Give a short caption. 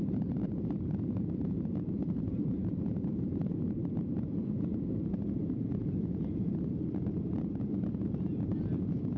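Cabin noise of a Ryanair Boeing 737-800 climbing after takeoff: the CFM56 engines and the airflow past the fuselage give a steady, low-pitched rumble, heard from a window seat over the wing.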